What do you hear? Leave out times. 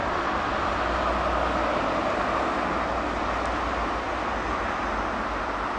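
Road traffic passing: diesel trucks, a bus and cars going by with steady tyre and engine noise.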